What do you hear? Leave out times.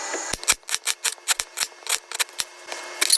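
Chef's knife slicing through tomatoes, galangal and bell pepper onto a cutting board: a quick, irregular run of sharp taps and chops as the blade hits the board.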